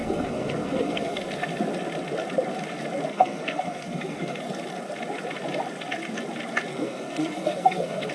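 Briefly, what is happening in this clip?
Underwater ambience: a steady crackle of small clicks and pops with a few brief squeaky tones.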